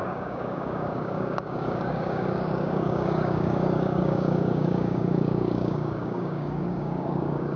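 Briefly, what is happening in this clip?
An engine running steadily.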